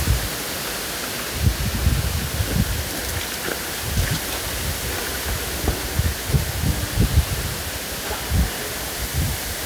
Sound of wind and bamboo trees recorded with my phone.
trees, wind